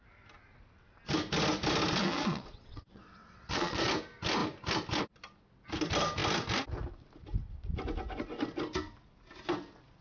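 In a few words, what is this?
power drill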